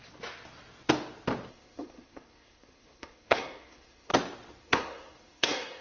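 Plastic trim molding being pressed onto a car's plastic bumper cover, its clips snapping into place: about eight sharp snaps and taps at uneven spacing, most of them in the second half.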